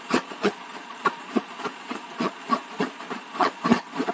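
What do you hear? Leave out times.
Slush Puppie home slushie machine running, its motor-driven blade shaving ice in the jug.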